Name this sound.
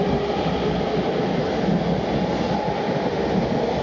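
train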